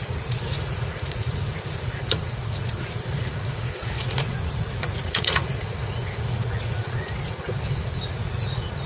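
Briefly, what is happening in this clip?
A steady, high-pitched chorus of insects, with a low hum underneath. A few sharp clicks break in.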